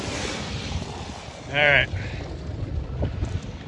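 Low rumble of a Hyundai all-wheel-drive SUV driving off-road at a distance, mixed with wind buffeting the microphone. A short vocal call cuts in just under two seconds in.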